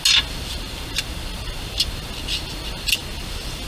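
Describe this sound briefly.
A knife working at a small packet: about six short, sharp clicks.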